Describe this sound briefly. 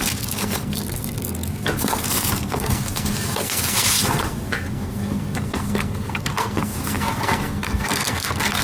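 Plastic and foil wrapping of trading card packs being torn open and crinkled, with scattered clicks and taps of cards being handled.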